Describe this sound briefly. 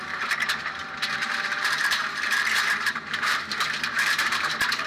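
Suzuki Swift 1600 N2 rally car heard from inside the cabin at speed: its 1.6-litre four-cylinder engine running hard under loud road noise and dense rattling and clatter.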